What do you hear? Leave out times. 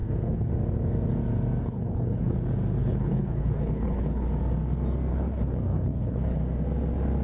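Onboard sound of a Harley-Davidson touring motorcycle's V-twin engine running under way. The low engine note is steady.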